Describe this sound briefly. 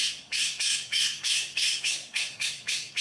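Grey-cheeked bulbul (cucak jenggot) in full 'beset'.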